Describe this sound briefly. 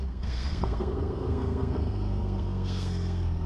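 Classic racing sidecar outfit's engine running hard.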